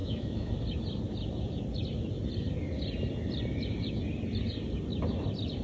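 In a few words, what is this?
bird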